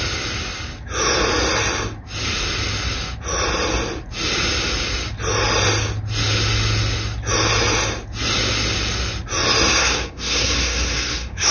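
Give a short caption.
A man's Wim Hof power breathing.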